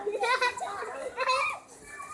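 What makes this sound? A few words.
children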